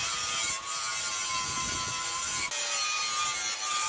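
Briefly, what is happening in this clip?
Angle grinder with an abrasive disc grinding a steel knife blade, throwing sparks; the motor's whine wavers as the disc bites and eases off.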